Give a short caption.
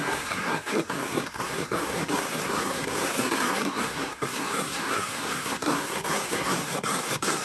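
Coloured pencil scratching on textured paper in quick circular strokes as circles are drawn.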